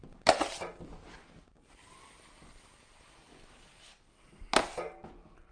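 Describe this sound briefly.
8-inch steel drywall taping knife scraping joint compound while feathering a seam.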